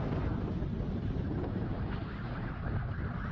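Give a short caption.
Motorcycle engine running at speed, under heavy wind noise buffeting the microphone.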